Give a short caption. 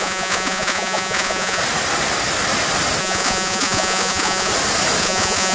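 Creek in high flow rushing down stepped rock ledges in white-water cascades.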